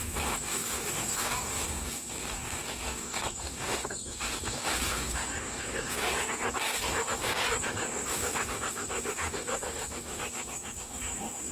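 A dog panting steadily, about two breaths a second, faintly.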